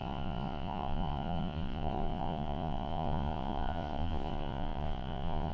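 Siemens Inspiro metro train running, heard from inside the carriage: a steady low rumble from the running gear with faint, steady whining tones over it.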